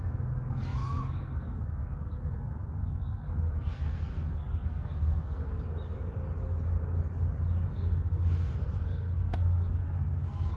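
Wind buffeting the microphone as a steady low rumble, with crows cawing several times across it.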